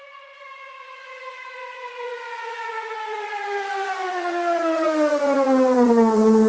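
A single siren-like tone slides slowly down in pitch while swelling louder, opening a rap track. Near the end the beat cuts in abruptly with deep, sustained bass notes.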